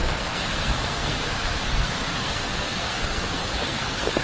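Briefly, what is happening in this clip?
Steady outdoor background noise: an even hiss with an irregular low rumble underneath.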